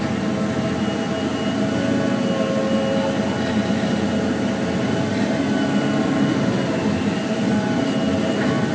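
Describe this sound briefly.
Volvo 3329FM feller buncher's diesel engine running steadily under load, with a hydraulic whine that rises and falls in pitch as the boom and Satco 630 felling head are worked.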